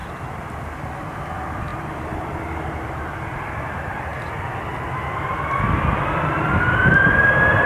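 An Airbus A320-family jet's twin turbofan engines spool up on the runway for takeoff. A steady jet rumble turns, from about four and a half seconds in, into a whine that rises in pitch as the sound grows louder.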